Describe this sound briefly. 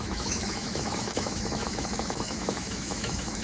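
Hot vegetable oil sizzling low and steady around battered potato slices deep-frying as pakoras in a frying pan, with a few short sharp pops through it.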